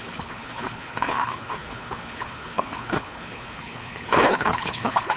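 Water sloshing and small knocks as a toddler plays in an inflatable paddling pool, with one louder splash about four and a half seconds in.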